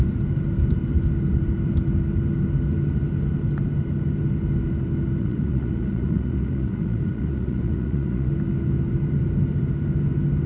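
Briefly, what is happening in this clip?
Jet airliner engines heard from inside the cabin: a steady low rumble with a constant hum, unchanging throughout, as the plane sits or taxis on the ground before takeoff.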